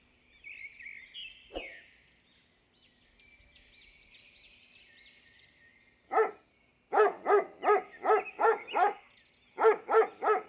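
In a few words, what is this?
dog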